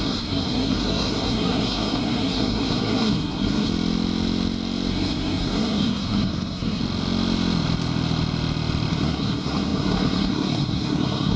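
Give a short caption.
Honda CRF250X enduro bike's single-cylinder four-stroke engine running under way on a dirt track.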